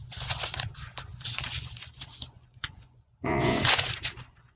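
Scratchy rustling and handling noise in several bursts, with a single click near the middle. About three and a half seconds in comes a louder, breathy burst that sounds like a murmur or exhale.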